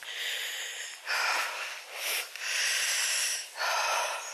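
A person breathing hard close to the microphone: a few audible breaths in and out, one of them longer, with no voice in them.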